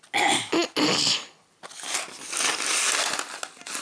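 Plastic bingo tokens being stirred and shaken by hand, a dry rattling rustle lasting a couple of seconds, after two short vocal sounds near the start.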